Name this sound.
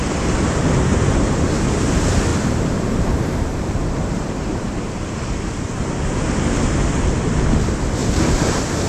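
ocean waves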